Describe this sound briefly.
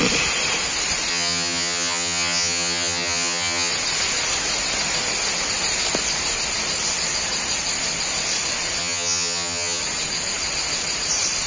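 Steady high-pitched chorus of insects over a soft background hiss, with a few faint knocks.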